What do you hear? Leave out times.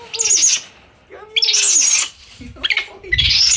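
Capuchin monkey giving a run of shrill, high-pitched squeaking calls in about seven short bursts, excited greeting calls.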